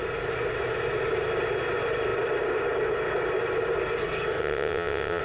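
Steady static hiss from a CRT 9900 CB radio's speaker on SSB: open band noise with no readable station.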